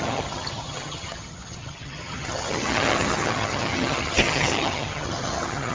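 Small waves lapping and washing up on a sandy beach, swelling a little past the middle, over a steady rumble of wind on the microphone, with one brief knock about two-thirds of the way through.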